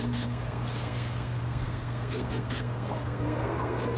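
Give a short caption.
Aerosol can of silicone spray hissing in three quick groups of short spritzes. The spray lubricates the inside of a silicone charge tube so it slides onto its fitting.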